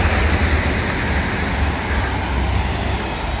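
Steady low rumble of passing road traffic, slowly fading.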